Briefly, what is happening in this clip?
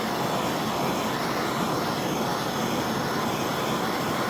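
MAPP gas torch burning on a Bernzomatic MAP-Pro cylinder.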